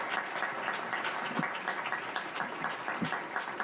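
Audience applauding, with one set of close, loud hand claps at about four a second standing out over the quieter clapping of the room.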